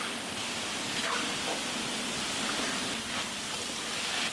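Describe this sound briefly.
Hot coconut oil sizzling steadily as boondi (drops of gram-flour batter) deep-fries in a large pan.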